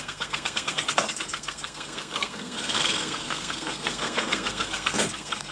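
Old motorcycle-and-sidecar engine ticking over with a rapid, even beat of about eight pulses a second, which fades into a duller run midway. There is a single sharp knock about four and a half seconds in.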